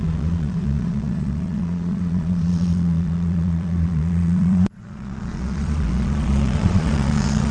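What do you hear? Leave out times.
Tuk-tuk motor running steadily under way, heard from the open passenger cabin with air rushing past.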